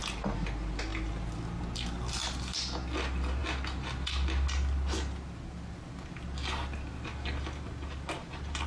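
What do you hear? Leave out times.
Close-miked eating: biting and chewing soft food from a tray of enoki mushrooms in chili sauce, heard as many short mouth clicks.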